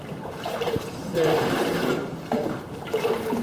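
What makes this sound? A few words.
pouring pulp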